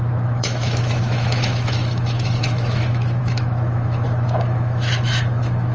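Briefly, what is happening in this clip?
Light clicks and clacks of hard plastic toy pieces being handled, scattered irregularly over a steady low hum.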